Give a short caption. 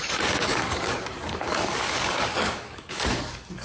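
Corrugated cardboard packaging being cut with a box cutter and torn and pulled open, in irregular rustling scrapes.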